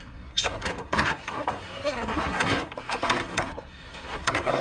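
Pieces of scrap metal clattering and knocking as they are handled, in a quick irregular run from about half a second in, over a vehicle engine idling.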